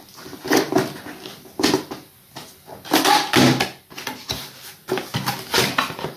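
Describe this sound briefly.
A cardboard box being opened by hand: the outer sleeve slid off and the flaps folded back, giving irregular paperboard scrapes and rustles.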